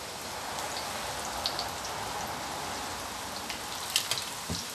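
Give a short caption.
Fish-tofu wontons deep-frying in hot oil in a wok.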